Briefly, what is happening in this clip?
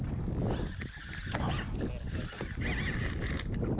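Steady low rumble of wind and sea noise on the microphone.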